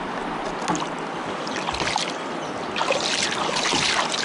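A fishing kayak's hull knocking and scraping over a submerged log while river water splashes and washes along its side, over a steady hiss of moving water. Scattered single knocks come first, then a longer run of scraping and splashing near the end.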